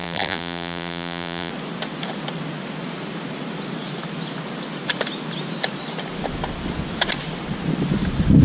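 Scattered metallic clicks and clacks of an M14 rifle's action being handled. A sharper clack comes about seven seconds in and the loudest right at the end, that one with a brief metallic ring. Low handling noise builds over the last two seconds.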